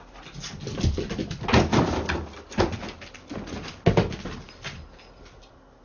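A cat scrambling and playing right beside the camera on a woven floor mat: a quick run of thumps, scratches and rustles, loudest in the middle, that dies away about four and a half seconds in.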